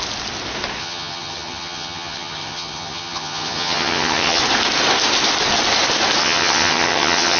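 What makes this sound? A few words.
rain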